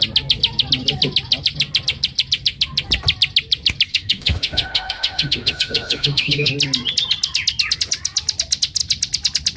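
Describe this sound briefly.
Plain prinia (prenjak sawah) giving its rapid 'klik' call: a fast, unbroken run of sharp clicking notes, with a short chirp breaking in now and then.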